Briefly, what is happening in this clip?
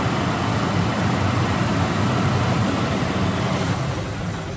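A 2007 Audi Q7's engine runs in gear with the car up on a lift, turning the drivetrain and free-spinning wheels.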